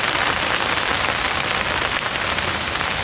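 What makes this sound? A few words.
rain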